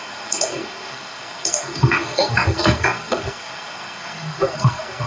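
Computer mouse clicking as a CAD model is worked on screen: a quick run of clicks about two seconds in and a few more near the end.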